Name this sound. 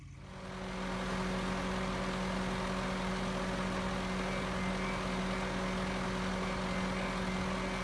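skid steer engine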